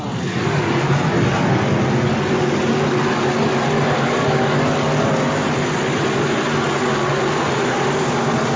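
A pack of IMCA Northern SportMod dirt-track race cars with V8 engines running hard past the camera: several engines overlapping in one loud, continuous din that swells up about half a second in and then holds steady.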